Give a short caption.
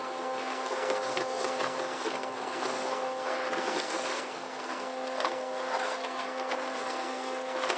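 Kushlan concrete mixer running with a steady motor hum, under the gritty churning and sloshing of wet concrete tumbling in the drum.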